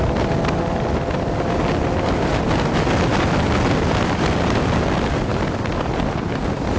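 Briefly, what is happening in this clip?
Nissan 300ZX Twin Turbo's VG30DETT V6 pulling hard under acceleration.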